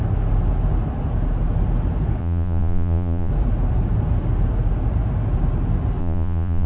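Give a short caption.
Steady low road and engine rumble inside a car cruising at highway speed, tyres droning on the pavement.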